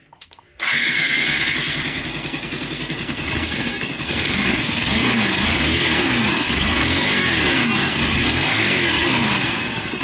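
1996 Yamaha SR125's single-cylinder four-stroke engine starting about half a second in, idling, then revved up and down several times and settling back to idle. It is running on freshly added oil after being run oil-starved; it sounds as rough as it ever has, but the owner takes it that the bottom end survived.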